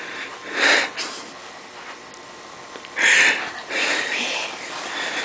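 Two short sniffs through the nose, one about half a second in and a louder one near the middle, with faint breathy hiss between.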